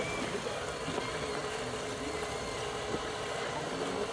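Radio-controlled scale model truck's motor running steadily, with faint higher whines that rise and fall and a sharp click about a second in.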